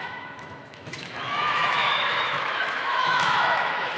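Girls' voices calling out and cheering in a gym during a volleyball rally, several at once. A volleyball is struck with a thump a little after a second in, and again near the end.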